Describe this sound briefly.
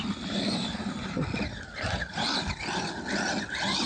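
Traxxas E-Maxx electric RC monster truck's motors whining as it is driven across sand and back up a slope, the whine rising and falling with the throttle.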